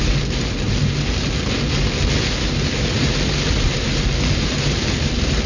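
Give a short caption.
Heavy rain pelting a car's roof and windshield, heard from inside the cabin as a steady hiss, over the constant low rumble of the car moving along the wet road.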